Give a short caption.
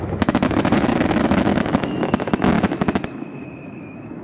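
Aerial fireworks display.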